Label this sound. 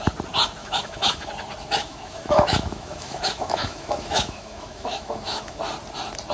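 duck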